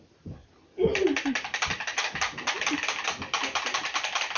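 A rapid, even rattle of sharp clicks, about eight a second, starting about half a second in.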